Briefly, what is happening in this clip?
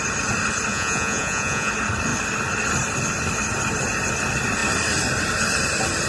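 Steam locomotive passing close by with its coaches under a loud, steady hiss of steam.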